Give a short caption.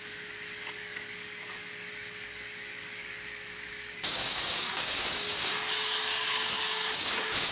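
Automatic trim saw machine cutting white trim moulding.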